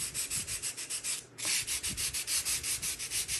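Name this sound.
sanding block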